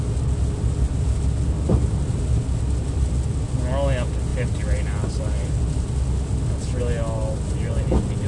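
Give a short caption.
Road noise inside a moving car's cabin.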